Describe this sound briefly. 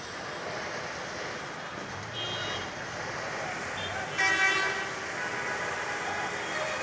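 Busy city road traffic with vehicles honking.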